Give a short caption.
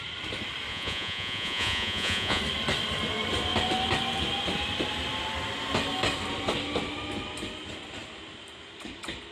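JR Shikoku 7000-series electric train pulling away past the platform. Its motor whine rises slowly in pitch as it gathers speed, over a steady high whine, and the wheels click sharply over rail joints.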